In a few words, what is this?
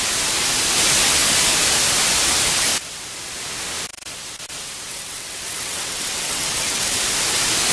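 static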